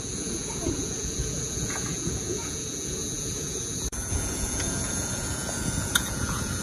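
Crickets chirring steadily in a continuous chorus, with one light click near the end.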